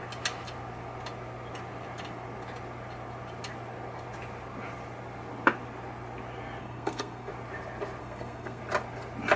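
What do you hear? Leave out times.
Scattered small metallic clicks and taps from a screwdriver working the screws of a pinball chime box's coil bracket.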